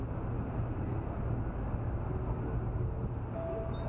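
Steady low outdoor rumble, with a thin steady tone coming in about three and a half seconds in.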